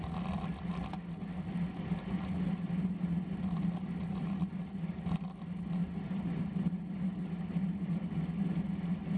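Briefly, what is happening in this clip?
Steady wind rush and road vibration picked up by a handlebar-mounted action camera on a road bike at race speed, with a constant low hum underneath.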